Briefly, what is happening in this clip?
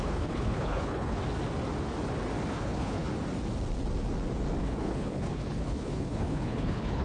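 Space Shuttle launch.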